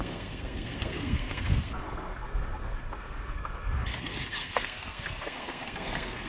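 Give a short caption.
Wind rushing over a mountain-bike-mounted action camera's microphone during a fast descent on a dirt trail, with tyre and trail rumble and the bike rattling over bumps.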